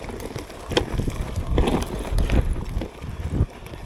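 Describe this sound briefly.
CUBE Cross Race Pro gravel bike rolling over a rough dirt trail: steady tyre rumble with wind buffeting the action camera's microphone. Frequent irregular knocks and rattles come as the bike jolts over bumps and roots.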